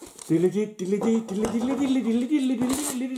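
A man humming, one unbroken low-pitched tune that starts about half a second in and drifts slowly up and down, over the rustle of a paper-wrapped, taped package being handled, with a brief crisp rustle near the end.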